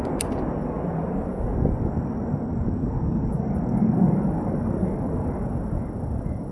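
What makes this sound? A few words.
wind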